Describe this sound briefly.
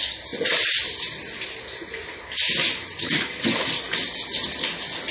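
Water from a garden hose spraying onto a car's body and windows, rinsing it down.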